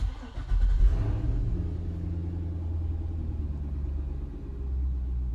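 C6 Corvette's LS2 6.0-litre V8 starting from cold: it catches, flares in revs about half a second in, then settles to a steady idle around 880 rpm. This is the first start on the new tune with the LS7-style air intake and MAF sensor.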